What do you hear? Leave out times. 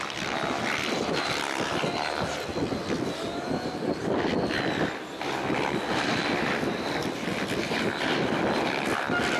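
Electric RC 3D helicopter flying aerobatics at a distance. The rotor blades' whoosh swells and fades as it manoeuvres, with a faint high motor whine over it.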